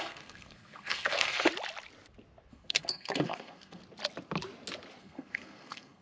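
A hooked barracuda splashing at the surface beside a kayak, with a burst of splashing about a second in. After it come a few light knocks and clicks on the kayak.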